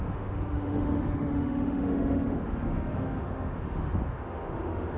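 Wind buffeting the microphone, with a steady low hum that comes in about half a second in and fades out about three and a half seconds in.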